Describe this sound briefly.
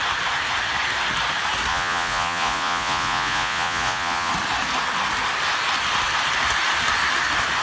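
Three-rail model train running around its track, heard from a coach it is pulling: a steady running noise of wheels on rails and motor.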